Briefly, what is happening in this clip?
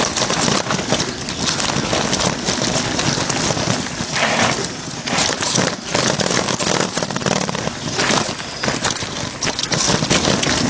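Mountain bike descending a rough dirt trail, heard from a camera riding along: a steady rush of tyre and wind noise with constant rattling and many sharp knocks as the bike hits roots and bumps.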